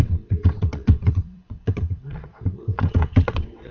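Typing on a computer keyboard: quick runs of keystroke clicks with a short pause about halfway through.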